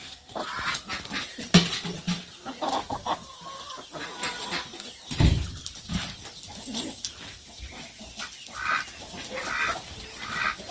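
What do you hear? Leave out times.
A flock of chickens feeding on scattered wheat, clucking as they peck, with many short taps from their beaks against the ground.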